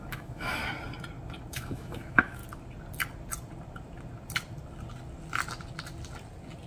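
A person chewing a mouthful of pancake close to the microphone, faint, with scattered small mouth clicks and light crunches. A sharper click about two seconds in is the loudest.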